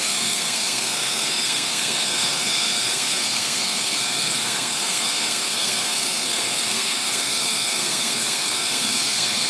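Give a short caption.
Oxyacetylene torch with a rosebud tip burning with a steady hiss, heating a Damascus blade's edge for differential hardening.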